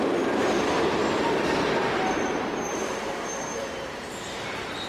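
Metro train rumble fading steadily as a train pulls away out of the station, with a few faint high whines in it.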